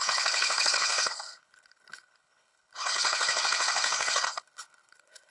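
Classic Army G36C airsoft electric rifle firing two full-auto bursts about a second and a half apart, each a rapid, even rattle lasting about a second and a half.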